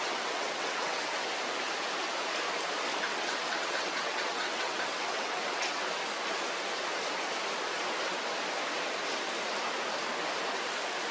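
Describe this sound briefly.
Heavy rain pouring onto foliage, a dense, steady hiss.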